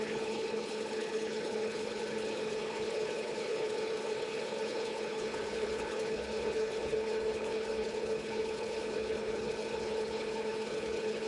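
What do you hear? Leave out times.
Presto Poplite hot air popcorn popper running, its fan motor giving a steady, unchanging hum.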